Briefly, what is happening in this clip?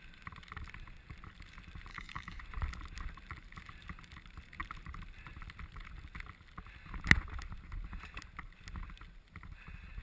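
Cyclocross bike ridden over a snowy forest trail: a steady rumble of tyres on snow and wind, with constant small rattles and knocks from the bike over bumps.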